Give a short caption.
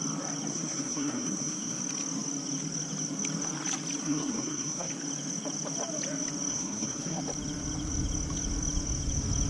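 Night chorus of frogs and insects in a flooded field: a steady high-pitched drone with repeated frog calls. Under it, low rumbling from wind and movement in the shallow water.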